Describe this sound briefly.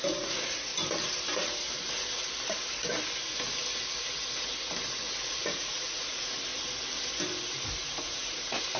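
Boiled beef pieces sizzling in hot oil with sautéed garlic and onion in a stainless steel pot.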